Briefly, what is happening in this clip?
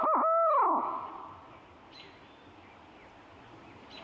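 Imitation barred owl hooting, a locator call sounded by a turkey hunter to make roosted gobblers shock-gobble. It comes in two rhythmic phrases.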